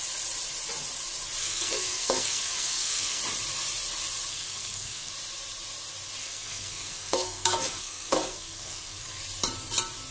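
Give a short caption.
Chopped tomatoes and sliced onions sizzling in hot oil in a pot.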